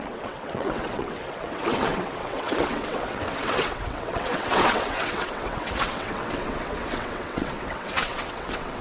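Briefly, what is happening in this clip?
A fast, high river rushing close by, with wind buffeting the microphone. Footsteps crunch on a gravel and cobble bank and through brush.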